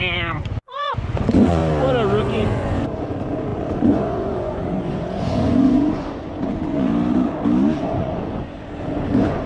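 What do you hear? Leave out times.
Dirt bike engine revving up and down continuously as it is ridden over rough, snowy trail, heard from the rider's helmet.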